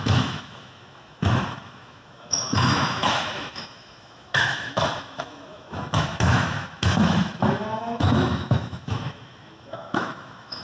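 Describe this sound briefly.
Irregular runs of hollow thuds echoing around a gymnasium's hard floor, with short high squeaks between some of them.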